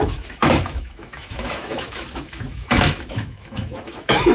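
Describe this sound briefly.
Bottles being flipped and landing on a hard surface.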